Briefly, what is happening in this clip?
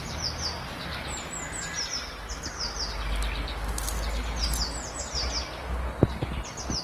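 Small birds chirping in the background.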